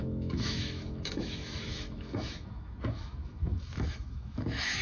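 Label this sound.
clicks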